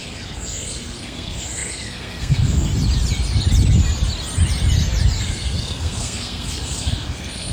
Soundscapes > Nature
While going home from class, I found myself walking under two trees filled to the brim with small birds. Their singing was extremely loud and beautiful, so I decided to record!